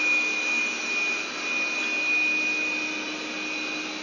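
Robot vacuum running, heard faintly: a steady whir with a thin high whine over a light hiss.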